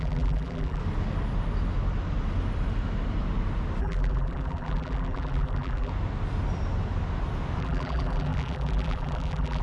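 Tour bus diesel engine idling, a steady low rumble and hum that holds the same level throughout.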